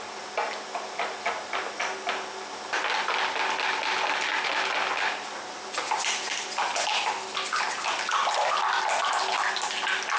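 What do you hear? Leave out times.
Hand whisk beating thin zlabia batter in a plastic bowl: quick, wet stirring strokes with taps against the bowl.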